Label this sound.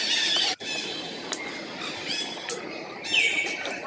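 animal calls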